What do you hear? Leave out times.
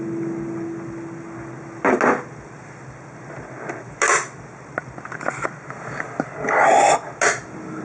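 Handling clicks of a 1:24 die-cast model car as its opening doors and hood are snapped shut by hand.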